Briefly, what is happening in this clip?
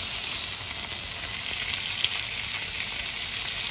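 Beef frying in a hot pan.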